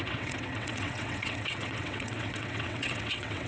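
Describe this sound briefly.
Beaten egg mix frying in hot oil in the cavities of a paniyaram pan: a steady sizzle with scattered sharp crackles.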